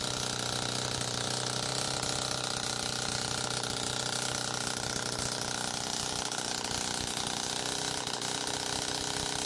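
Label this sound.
model airplane engine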